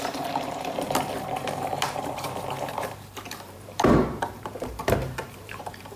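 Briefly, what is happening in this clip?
Hot water poured from a glass electric kettle into a plastic container.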